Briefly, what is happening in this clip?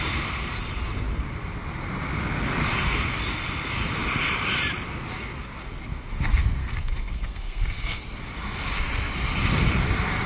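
Rushing air buffeting the microphone of a camera on a paraglider in flight, swelling and easing.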